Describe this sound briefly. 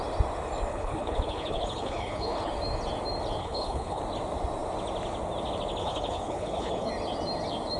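Open-air ambience: small birds chirping and trilling in short repeated phrases over a steady background hum.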